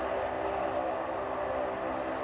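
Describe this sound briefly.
Lockheed C-130 Hercules taxiing, its four Allison T56 turboprop engines running with propellers turning. A loud, steady drone made of several held tones.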